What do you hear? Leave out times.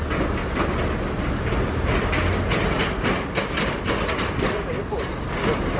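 A vehicle driving across a steel bridge: a steady rumble with irregular rattles and knocks from the vehicle and the bridge deck.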